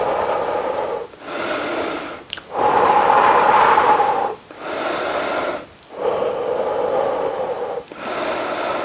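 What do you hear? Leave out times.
A man breathing deeply and slowly in and out to recover after exertion and bring his heart rate down.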